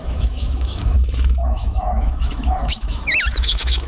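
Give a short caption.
Small songbirds at a feeder chirping.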